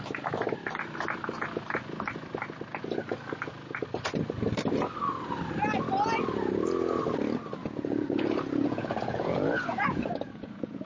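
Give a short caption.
A trials motorcycle's engine blipping and revving in short bursts as it is ridden over rocks, with sharp knocks mixed in, and voices in the background.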